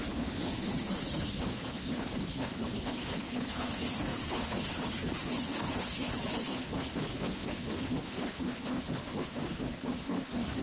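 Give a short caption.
Steam locomotive 401 hauling its train at steady speed, with a continuous hiss of steam over the running rumble of the train on the track.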